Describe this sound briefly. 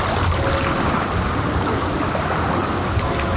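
Sea water lapping and sloshing gently.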